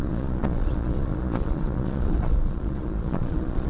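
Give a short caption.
Steady road noise heard from inside a car on a rain-soaked freeway, with tyres running on wet pavement. Scattered ticks of raindrops hit the windshield, and the wipers sweep across the glass.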